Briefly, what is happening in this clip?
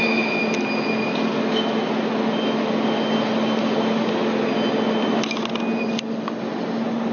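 Heavy construction machinery working on a foundation site: a steady diesel engine hum, with short high metallic squeals and clanks at intervals.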